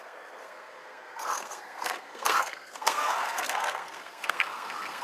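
Radio-controlled Tamiya scale model truck driving, its motor and gearing running, with several short hisses.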